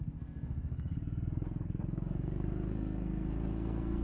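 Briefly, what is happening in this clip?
Off-road vehicle's engine running while riding, revving up and easing off.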